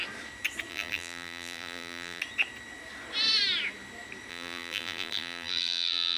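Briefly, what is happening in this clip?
Small kitten meowing repeatedly.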